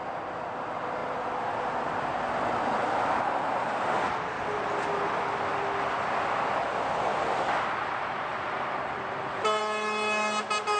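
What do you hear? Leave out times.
Lorries passing on a motorway.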